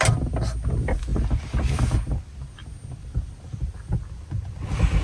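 A single sharp click about a quarter second in as the car's interior light is switched off, followed by faint rustling and small handling knocks.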